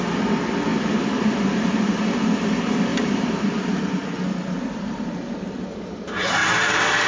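Dayton single-stage dust collector running: a steady blower hum and rush of air that fades about four and a half seconds in. About six seconds in, a louder motor sound with a steady whine comes in suddenly: a Craftsman shaper running.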